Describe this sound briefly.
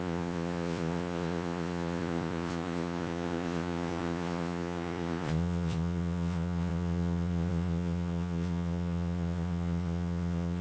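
Steady machine hum.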